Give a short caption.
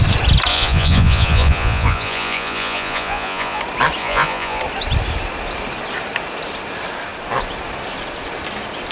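Pond birds calling: domestic geese honking among many short, high chirps of small birds.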